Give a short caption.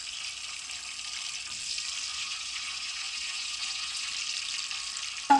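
Steady sizzling hiss of hot oil as flour-coated leopard plant (tsuwabuki) shoots deep-fry in a pot.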